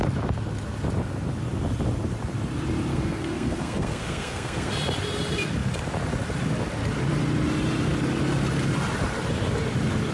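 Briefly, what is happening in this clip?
Honda motorcycle engine running while riding in city traffic, its pitch rising and falling as the rider speeds up and slows; the bike has a newly fitted chain and sprocket set. Other traffic runs close around it.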